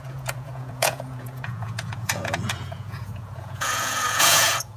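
Ridgid cordless drill-driver running for just under a second near the end, driving a bolt back into the housing over the throttle body. Before it, a few small clicks and taps of parts being handled, over a low steady hum.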